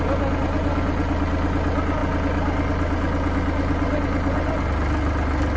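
Massey Ferguson 7250 DI tractor's diesel engine idling steadily.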